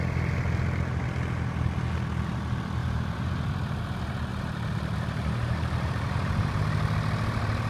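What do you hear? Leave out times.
Three-cylinder diesel engines of Nuffield tractors running steadily under load while pulling ploughs.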